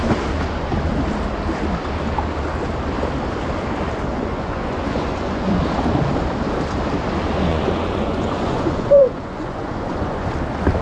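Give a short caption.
Whitewater river rapids rushing steadily.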